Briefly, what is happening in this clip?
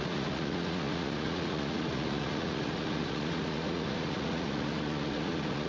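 Cessna 140's single piston engine and propeller droning steadily in flight, heard from inside the small cabin, with broad rushing noise under a constant engine hum.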